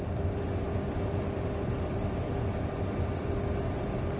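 Steady cockpit background noise: a constant hum with an even whir of ventilation and equipment fans, unchanging throughout.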